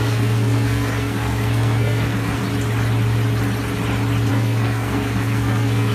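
Steady low machine hum with a hiss like running water, from the pumps running the water in the frog tank racks.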